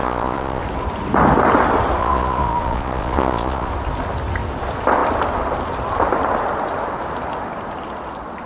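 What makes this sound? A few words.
rain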